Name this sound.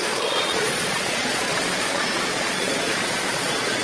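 ambience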